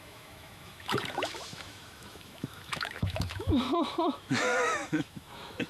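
Water splashing and swirling as a big snapping turtle is let go and pushes off into the shallows, with a few sharp knocks around the middle. Short, wordless human exclamations rise over it a little past halfway and are the loudest sound.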